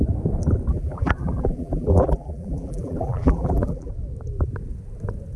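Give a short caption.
Water sloshing, gurgling and splashing against a GoPro camera housing as it dips through the surface and goes underwater. It makes a loud, churning rumble broken by many sharp pops and clicks.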